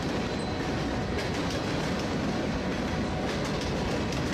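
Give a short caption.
Freight train cars, boxcars and covered hoppers, rolling past close by: a loud, steady rumble of steel wheels on rail, laced with a continuous run of wheel clicks.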